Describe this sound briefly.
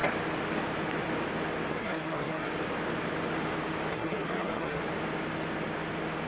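Heavy-duty wrecker's diesel engine running steadily, a constant drone with a steady low hum.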